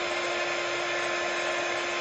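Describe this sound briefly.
Handheld electric heat gun running steadily, a rush of blown air with a steady pitched hum under it, heating a Kydex holster to soften it for reshaping.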